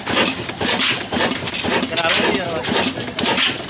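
Men talking over a large horizontal single-cylinder 'Super Modern' oil engine with twin spoked flywheels running, with knocks heard beneath the voices.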